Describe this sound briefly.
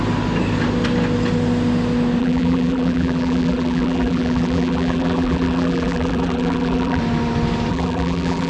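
Diesel engine of a tracked feller buncher running steadily as its boom and saw head grab and move a tree butt. Its pitch rises and falls slowly, with a few light clicks over it.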